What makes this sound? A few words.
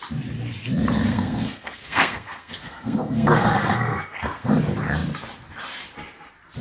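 dog growl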